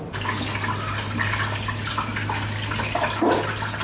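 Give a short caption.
Kitchen tap running in a thin stream into a stainless-steel sink.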